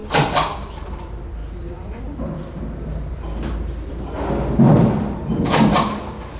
Poznan, Lazarz district, main post office - waiting room of a customs office
a few business customers clearing customs and picking up their parcels. clerk stamping documents. very intriguing sounds of scanning/sorting machinery and conversations coming from a room with no access behind a wall.